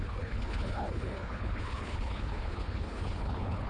Washington DC, 11th St NW, In front of Hotel Harrington
USA, Virginia, Washington DC, Flute, Door, Road traffic, Binaural
16 November 2011, 20:35